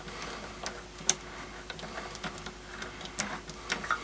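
Scattered light metal clicks and ticks as a three-jaw lathe chuck is tightened onto a workpiece with a chuck key. The sharpest click comes about a second in.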